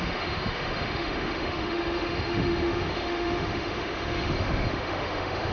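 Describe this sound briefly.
Airbus A330 airliner's twin jet engines at taxi power as it rolls along the taxiway: a steady whine and rush over an uneven low rumble.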